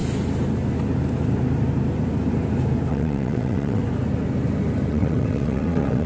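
Steady low rumble of a car's engine and road noise, heard from inside the cabin of the moving car.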